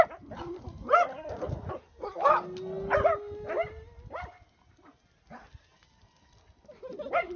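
Dogs, a wire-haired dog and a black Labrador, barking at a small drone. Clusters of short, sharp barks run for about five seconds, then a pause of a couple of seconds, then a few more barks near the end.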